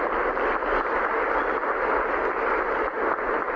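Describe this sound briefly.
A roomful of people applauding, steady clapping that holds at an even level throughout.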